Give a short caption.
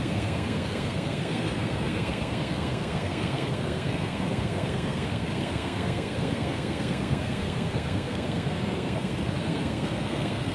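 Steady rush of water pouring over a river weir, an even roar with no breaks.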